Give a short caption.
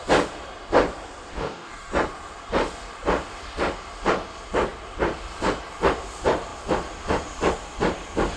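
GWR steam locomotive No. 2999 'Lady of Legend' working a freight train past: sharp chimney exhaust beats with a hiss of steam, the beats quickening as it draws near.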